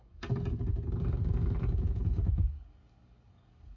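Live bass, drums and guitar trio: a loud, bass-heavy surge about half a second in, lasting about two seconds, then dropping back to a quiet passage.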